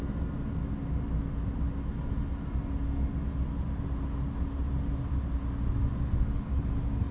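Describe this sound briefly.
Wind rumbling on the microphone on a cruise ship's open upper deck, over a constant machinery hum.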